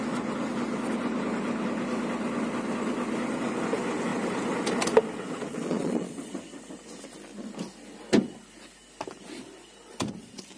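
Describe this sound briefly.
Hino 500 FM260JD truck's six-cylinder diesel engine idling steadily.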